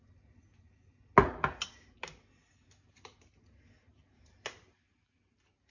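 A quick run of four sharp clinks and taps a little over a second in, then two single taps later on: a small metal spoon knocking against a spice container and a ceramic mixing bowl as spices are spooned in.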